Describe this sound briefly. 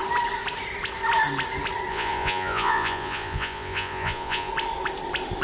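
Rainforest insect chorus: a steady, high-pitched buzzing of insects with a few faint ticks.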